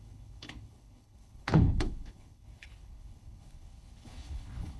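Hotel room door thunking shut against its frame, with a sharp click right after, about one and a half seconds in. A fainter knock comes about half a second in.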